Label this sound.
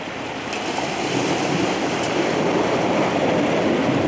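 waves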